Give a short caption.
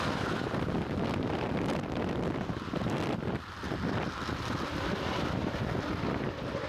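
Panavia Tornado GR4's twin RB199 turbofans in full afterburner on the take-off roll: a loud, rough, continuous jet roar.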